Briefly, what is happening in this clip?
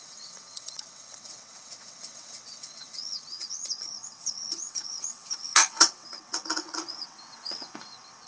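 Black guillemots calling: many thin, very high whistles, each rising and falling, repeated over and over.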